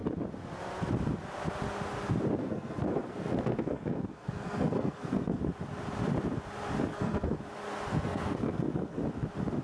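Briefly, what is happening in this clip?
Wind buffeting the microphone in rough, irregular gusts.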